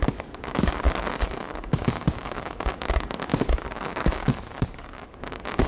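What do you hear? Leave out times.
Aerial fireworks display.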